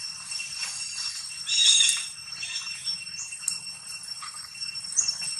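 Forest ambience: a steady, high insect drone at several pitches, broken by brief sharper sounds about two seconds in and again near the end.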